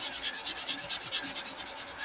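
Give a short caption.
Prismacolor colored pencil scratching back and forth on smooth Bristol paper as an area is shaded in, in stretches of quick, rapid strokes broken by short pauses.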